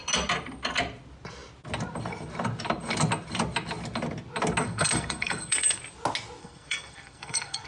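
Metal clicking in irregular runs as the screw of a C-frame ball joint press is turned back to release the pressure, then separate metal knocks as the press is pulled off the lower control arm.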